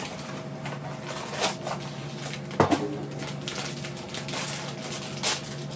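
Blind-box packaging being opened and handled by hand: scattered crinkles and a few sharper clicks, over a steady low hum.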